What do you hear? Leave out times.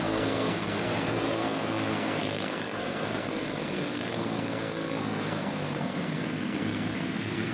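A pack of dirt-track racing go-karts running around the oval, their small engines buzzing at high revs, swelling and fading as the karts come past.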